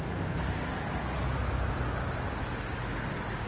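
Steady outdoor rushing noise with a low rumble, swelling slightly about one and a half seconds in.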